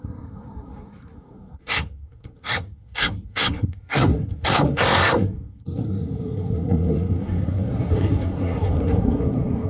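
Tool work on a wooden stud frame: a run of about seven sharp strikes that come quicker and grow longer, the last the loudest. It gives way abruptly to a steady hiss about two-thirds of the way in.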